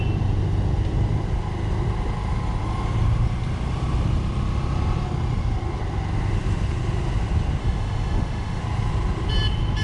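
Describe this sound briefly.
Road traffic heard from a moving vehicle: a steady engine and road rumble.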